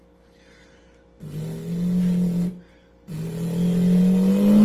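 A man's mouth imitation of a supercharged Dodge Hellcat V8: two low, revving engine notes, the second climbing slightly, then a rising supercharger blower whine near the end.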